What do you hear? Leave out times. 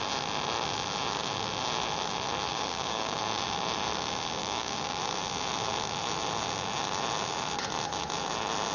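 MIG welding arc burning steadily with a continuous sizzling hiss as the wire feeds into the seam.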